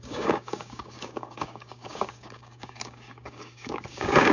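Cardboard box being handled and its lid folded shut: scattered rustles and small knocks, with a louder rush of cardboard near the end.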